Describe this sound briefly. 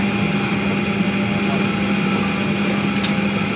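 Steady cabin hum inside a parked airliner: a constant low drone with a faint higher steady tone, from the aircraft's air-conditioning and onboard power running while it waits at the gate.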